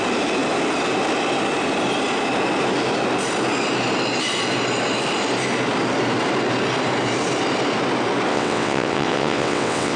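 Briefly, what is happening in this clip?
A Bombardier R142 subway train pulling into an underground station and running along the platform.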